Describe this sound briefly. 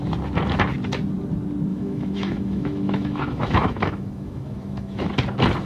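Handling noises: four short bouts of rustling and knocking as paper is got out, over a steady low hum.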